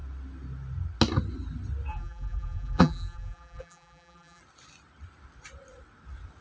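Paintbrushes being handled at a desk: two sharp taps about two seconds apart, over a low handling rumble that stops about halfway through.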